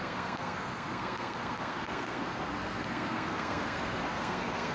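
Steady city street traffic: cars driving past on a busy multi-lane road, heard from the sidewalk, with a few faint clicks.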